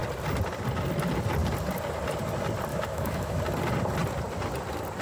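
Golf cart rolling over a loose gravel and chert road: a steady low rumble with many small sharp crunches and clicks of stones under the tyres.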